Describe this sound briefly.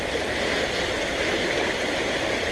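Shallow creek riffle running over stones: a steady rush of flowing water.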